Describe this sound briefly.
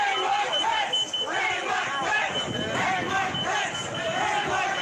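A crowd of rioters chanting and shouting 'hang Mike Pence', with a door security alarm sounding behind them as a thin, high-pitched steady tone.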